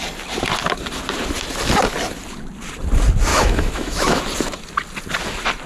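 Rustling and scraping of a black fabric bag being handled and packed, with scattered clicks and knocks, then footsteps on gravel and stone.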